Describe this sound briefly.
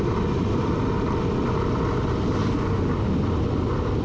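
A vehicle driving at speed: a steady engine drone under a constant rush of road and wind noise.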